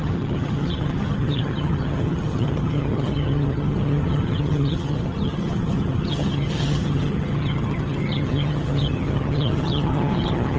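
Small birds chirping now and then with short high calls, over a steady low outdoor rumble.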